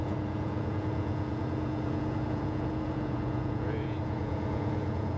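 Fishing boat's diesel engine running steadily: a constant low drone with a steady humming tone over it.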